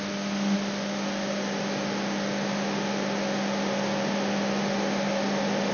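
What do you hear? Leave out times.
Low, steady electrical hum over a background hiss.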